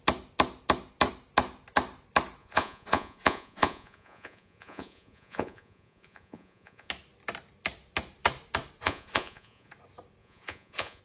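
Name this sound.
metal tapping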